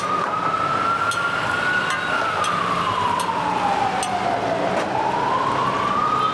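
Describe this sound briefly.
Emergency vehicle siren in a slow wail.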